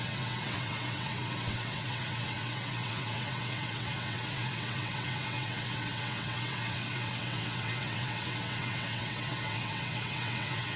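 Gobege 12V portable air compressor running steadily, a constant hum with air hissing through the inflator hose, filling a UTV tire to push its bead back onto the rim.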